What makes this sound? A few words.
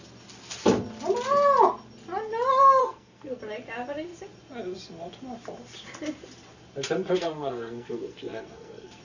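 voice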